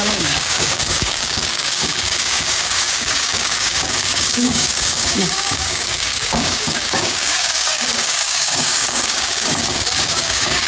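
Sliced onions, peppers and greens sizzling steadily in hot oil in a wok while being stir-fried with a silicone spatula, which scrapes and taps the pan now and then.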